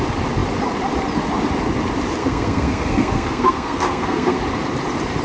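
A herd of zebras and wildebeest splashing through a fast river: a steady rumble of churning water and many hooves, with a few faint short ticks about two-thirds of the way through.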